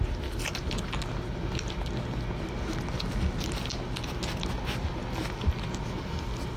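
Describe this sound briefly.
A litter of Rottweiler puppies nursing from their mother, many small wet sucking and smacking clicks coming irregularly.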